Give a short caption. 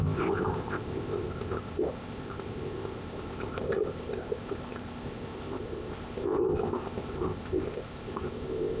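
Muffled underwater sound picked up through a submerged camera.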